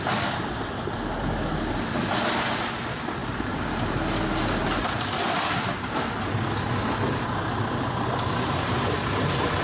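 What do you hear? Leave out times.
Mitsubishi Fuso dump truck's diesel engine running steadily while it powers the hydraulic hoist to raise the tipper body and dump a load of gravel.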